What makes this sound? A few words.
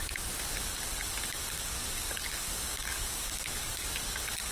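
ticking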